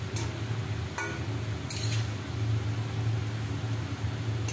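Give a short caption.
Chicken kasha frying in a non-stick kadai: a steady sizzle under a low hum, with the spatula scraping and knocking against the pan at irregular moments as the pieces are turned.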